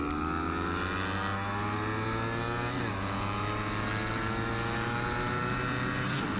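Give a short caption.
Honda CBR250RR's parallel-twin engine accelerating hard through the gears. Its rising note drops with each of several quick upshifts, under wind rush.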